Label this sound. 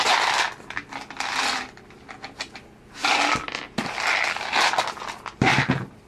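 plastic bottle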